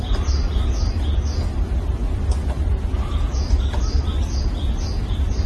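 A bird calling in two runs of short, high, falling notes, about two a second, with a pause of about two seconds between the runs. A steady low rumble lies under it throughout.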